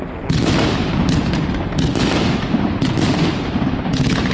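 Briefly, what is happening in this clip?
Hairforce One, a 64-shot, 30 mm-calibre gold-willow compound firework battery, firing in quick succession.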